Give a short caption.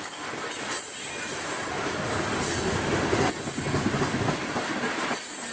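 Loaded coal train's open-top coal cars rolling past at speed, a continuous rumble and clatter of steel wheels on rail with a steady high-pitched squeal from the wheels.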